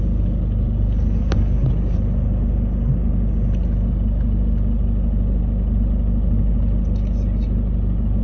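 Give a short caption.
Steady low rumble of vehicle engines running close by in the street.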